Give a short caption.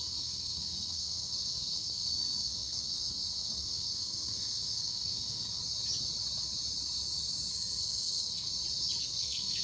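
Steady, high-pitched chorus of insects singing without a break.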